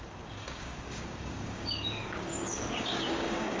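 A bird chirping in short, high, falling notes, starting about halfway through, over faint background noise.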